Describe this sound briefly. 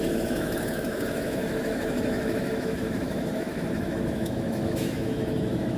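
CP 0450-series diesel multiple unit (UDD 0466) standing at the platform with its diesel engines idling: a steady engine drone with a constant hum, growing gradually louder.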